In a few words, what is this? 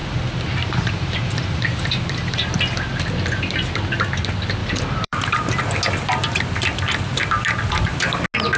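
rooster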